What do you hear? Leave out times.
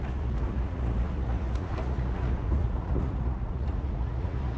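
A car driving on a wet road in the rain: steady low engine and road rumble under the hiss of tyres on water, with a few sharp ticks.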